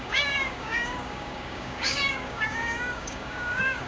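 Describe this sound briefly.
A domestic cat meowing during rough play with a person's hand.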